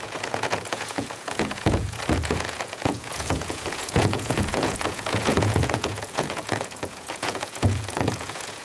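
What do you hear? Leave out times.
Heavy rain falling steadily, a dense patter of drops hitting the surrounding surfaces, with a few dull low thumps scattered through it.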